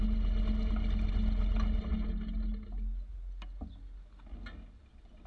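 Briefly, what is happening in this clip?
Harley-Davidson Street Glide's V-twin engine idling steadily.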